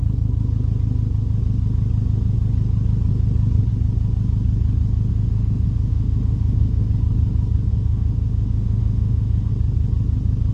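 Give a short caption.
2015 Subaru WRX STI's turbocharged 2.5-litre flat-four idling through an ETS Extreme non-resonated catback exhaust, a steady low rumble.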